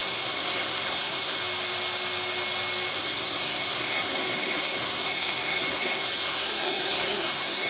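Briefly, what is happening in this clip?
Vacuum cleaner running steadily: a constant motor whine over a rush of air drawn in through the hose.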